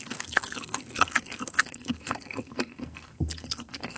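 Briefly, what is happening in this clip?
Close-miked wet slurping and chewing of jjajangmyeon, thick wheat noodles in black bean sauce, with many small wet mouth clicks.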